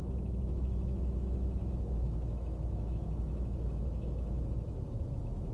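Heavy machine's engine running steadily: a low, even rumble.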